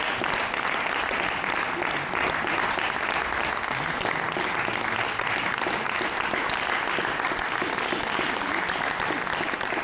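Theatre audience applauding, a dense steady clapping of many hands.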